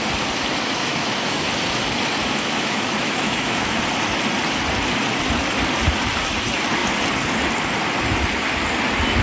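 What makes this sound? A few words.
flowing water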